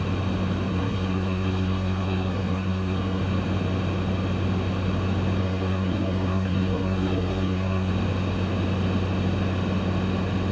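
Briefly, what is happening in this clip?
A small high-wing propeller plane in cruise flight, heard from inside the cabin. The engine and propeller drone as a steady, unchanging low hum over a constant rush of air.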